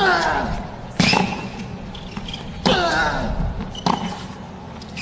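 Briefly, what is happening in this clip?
A baseline tennis rally on a hard court.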